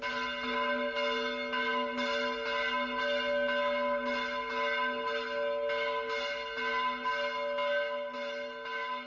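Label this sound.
bell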